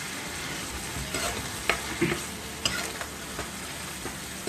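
A spatula stirring thick baby corn masala gravy in a pan, mixing in freshly added coconut paste: scattered scrapes and taps against the pan over a steady sizzle from the gravy.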